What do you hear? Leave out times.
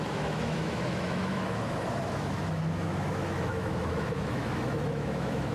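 Pagani Huayra's twin-turbo V12 running at low revs.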